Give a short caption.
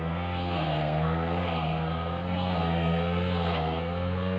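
Backpack two-stroke brush cutter with a metal blade running at high revs. Its engine pitch rises and falls again and again as the blade is swung through thick grass and takes load.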